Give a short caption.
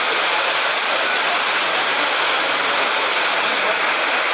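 Steady rushing hiss of running water, even and unbroken throughout.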